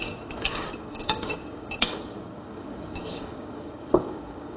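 A small knife scraping and tapping inside a jar to get out the last of a dressing, with a utensil knocking against a pot as food is stirred. Irregular clinks and scrapes, the sharpest a little after four seconds in.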